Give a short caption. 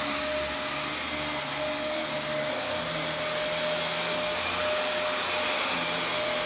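Dyson DC24 upright ball vacuum cleaner running while being pushed over carpet and rugs: a steady motor whine over rushing airflow noise.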